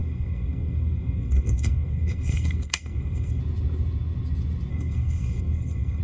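Small sharp metal clicks and scrapes as a pointed metal pick works at the metal end cap of a leather handbag handle to detach it, the loudest click about two and a half seconds in, over a steady low hum.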